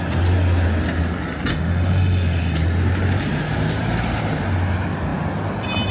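Low engine rumble of road traffic on a city street, with a sharp click a little under two seconds in. Two short high-pitched tones sound, one about two seconds in and one near the end.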